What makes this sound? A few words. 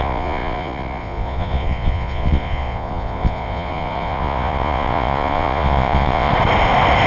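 wind noise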